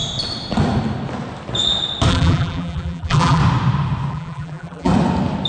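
A volleyball being struck during a rally: about four sharp hits that echo in a large gym, the loudest about halfway through. Short high squeaks of sneakers on the hardwood floor come between the hits.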